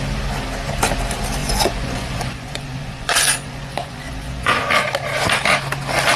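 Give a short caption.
Erector construction set being unpacked and handled: small metal parts (nuts, bolts, strips) clinking and rattling, with knocks from the cardboard box and bagged pieces set down.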